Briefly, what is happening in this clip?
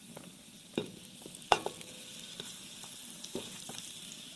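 Sizzling in a pot on a wood-fired iron stove top.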